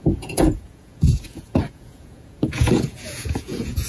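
Jewelry being handled on a tabletop: a few soft knocks and clicks in the first two seconds, then a low rustling scrape as a shell heishi bead necklace is pulled out and spread flat.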